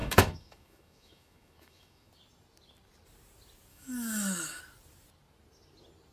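A voice sighing once, a breathy, falling 'haah' about two-thirds of a second long, as of someone settling down to rest.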